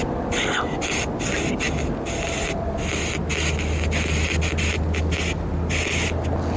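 Smartphone spirit-box app held out in the hand, playing a rapid, choppy run of short static bursts, several a second, while it scans for answers; a steady low hum joins in about halfway through.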